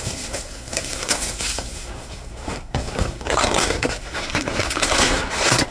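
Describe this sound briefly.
A Panini Prizm baseball card hobby box being opened and its foil-wrapped packs pulled out: irregular crinkling, crumpling and tearing of wrapper and cardboard, in clusters of sharp rustles.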